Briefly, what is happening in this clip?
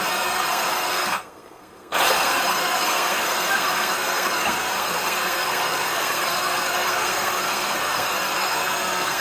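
Drill driving a Flexshaft drain-cleaning cable that spins inside a clogged sink drain pipe. The motor runs steadily with a whine.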